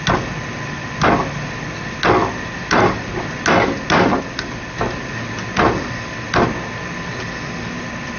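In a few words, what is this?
knocks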